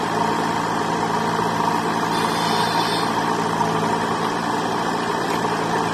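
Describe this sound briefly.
Diesel engines running steadily: a JCB 3DX backhoe loader working its backhoe arm to load soil, with a tractor idling alongside. A few faint clanks come now and then.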